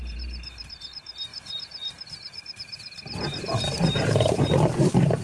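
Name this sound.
lion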